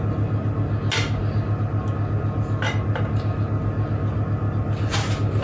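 Metal kitchen tongs clicking and scraping in a nonstick frying pan as pasta is lifted out. A few light clicks are followed by a louder scraping clatter near the end, over a steady low hum.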